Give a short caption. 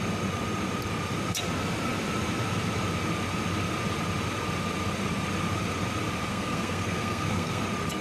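1998 Chevy S10 Blazer's 4.3-litre V6 idling steadily with the A/C compressor engaged while the system is being charged, a steady high whine over the engine.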